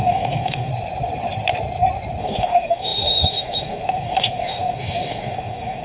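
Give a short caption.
Wet freshwater snail shells clicking against one another in a tub of water as a hand rummages through them, with light splashing and dripping.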